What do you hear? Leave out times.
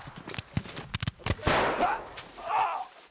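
Black-powder rifle-musket gunfire: scattered sharp shots.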